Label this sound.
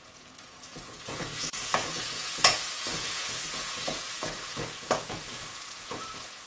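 stirring pan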